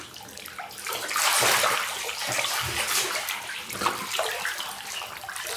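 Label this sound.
water splashing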